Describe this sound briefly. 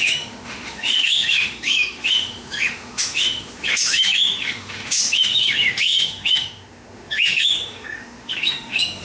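Budgerigars (parakeets) chirping and chattering: many short, high chirps and warbles in quick runs, pausing now and then.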